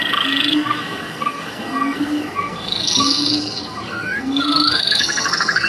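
A chorus of frog and bird calls. A low croaking note repeats about once a second under a fast rattling trill at the start and again near the end, with bursts of high chirping and scattered short whistles.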